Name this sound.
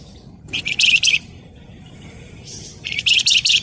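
songbird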